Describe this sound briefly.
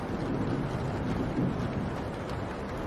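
Steady rain.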